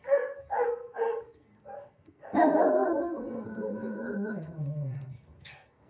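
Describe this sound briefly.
Shelter dogs barking.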